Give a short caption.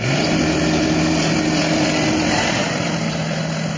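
Yanmar combine harvester running, a steady engine and machinery drone. The sound shifts abruptly a few times, with the engine note steady between the changes.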